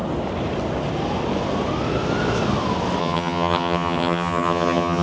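A faint emergency-vehicle siren wailing over steady city street noise. Its pitch rises slowly and falls once, then holds nearly level.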